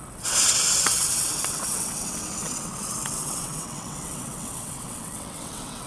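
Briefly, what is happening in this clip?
Military smoke grenade (NVA Nebelwurfkörper) igniting: a sharp click.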